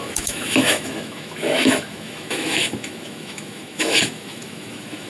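Kitchen knife cutting through a peeled potato onto a cutting board: two sharp clicks about half a second in, then four separate cuts roughly a second apart.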